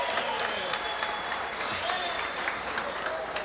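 An audience applauding, many hands clapping steadily, with faint voices underneath.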